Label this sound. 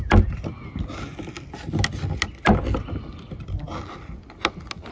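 knife chopping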